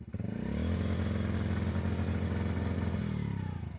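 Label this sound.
ATV engine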